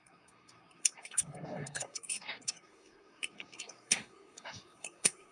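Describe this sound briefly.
Sharp small metallic clicks and taps at uneven intervals as an antique English silver-cased repeater pocket watch and its gilt movement are handled.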